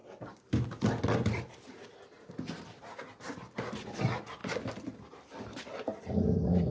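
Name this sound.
dog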